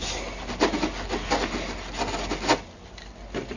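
Coarse Scotch-Brite abrasive pad scrubbing rust off a tool-steel block in rapid back-and-forth strokes, stopping about two and a half seconds in.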